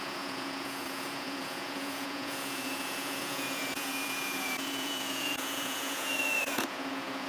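Cordless drill boring into a wooden board. Its thin whine sags a little in pitch under load through the second half, over a steady hum, and a sharp click near the end is the loudest moment.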